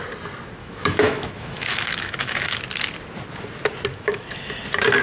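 Resealable plastic bag crinkling in short, scattered rustles as herb marinade is scraped into it with a rubber spatula. The sharpest crackle comes about a second in.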